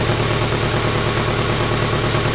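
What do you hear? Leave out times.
Honda H22A four-cylinder engine idling steadily under the car, still warming up after a cold first start of the day.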